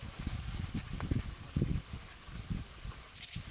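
Wind buffeting the microphone in irregular low gusts on an open plain, with a short sharp hiss about three seconds in.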